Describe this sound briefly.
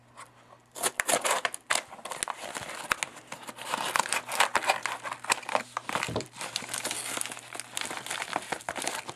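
Scissors cutting open a kraft-paper mailer and the envelope crinkling and crackling as it is handled and pulled open.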